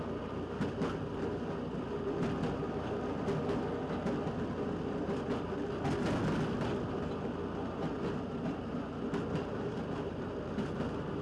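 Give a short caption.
Engine of a small rail vehicle running steadily as it rolls slowly along yard track, with a few sharp clacks from the wheels crossing switches and rail joints.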